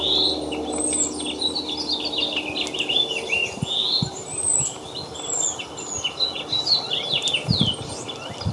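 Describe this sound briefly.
Small songbirds singing and chirping at a feeder.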